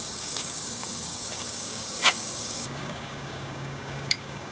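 Freshly lit lump charcoal in a kamado grill hissing steadily around a glowing electric charcoal starter just after the coals are stirred, with a single sharp click a little after two seconds in. The hiss cuts off suddenly near three seconds, leaving a low steady hum.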